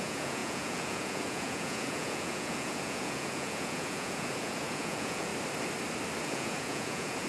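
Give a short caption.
Steady, even rushing noise of a full-scale office workstation fire, fed by a heptane spray burner that is still running.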